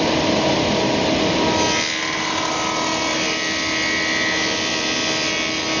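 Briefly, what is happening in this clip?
Thickness planer running with its steady machine hum.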